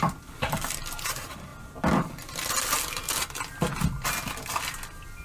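Plastic bags crinkling as packaged accessories, a power adapter and power lead still in their bags, are handled and set down on a wooden board, with a few sharp knocks as they land.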